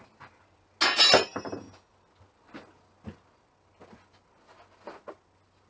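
Hard objects clattering and clinking as someone rummages for a brush among tools: one loud jangling clatter about half a second in, then scattered light knocks and clinks.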